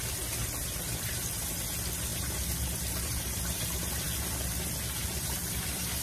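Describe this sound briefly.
Chicken breast frying in a pan of hot grease: a steady sizzle.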